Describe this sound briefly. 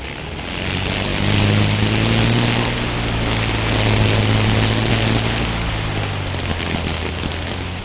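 Engine of a 30% scale Peakmodel Yak 54 radio-controlled aerobatic plane, heard from a camera on board.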